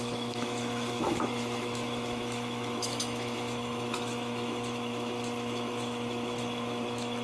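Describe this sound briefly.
Plane blade being hollow-ground on a Tormek water-cooled grinding wheel.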